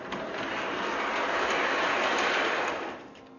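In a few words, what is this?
model train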